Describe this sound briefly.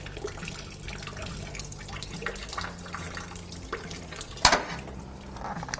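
Engine coolant dripping and trickling from the radiator into a drain bucket, with a few sharp clicks and knocks.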